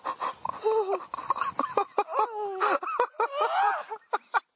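Men's voices crying out in wordless exclamations and groans of alarm, followed by a few short clicks near the end.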